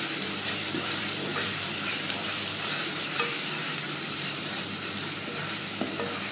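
Onion and spice masala (onion paste, ginger-garlic paste, red chilli, turmeric and coriander powder) frying with a steady sizzle in a non-stick kadai, while a spatula stirs and scrapes it around the pan.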